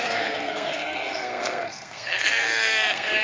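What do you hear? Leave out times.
A series of long, quavering bleats from farm animals, several calls one after another with short gaps between them.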